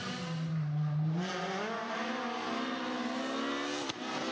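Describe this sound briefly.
Renault Clio R3 rally car's four-cylinder engine at racing revs. The pitch swoops down and back up as the car brakes and downshifts for corners.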